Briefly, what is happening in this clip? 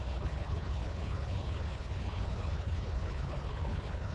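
Sawmill machinery running.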